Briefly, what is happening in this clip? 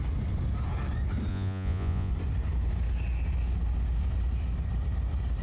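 A train passing close, a loud steady rumble and rush of wheels and cars, which cuts off suddenly.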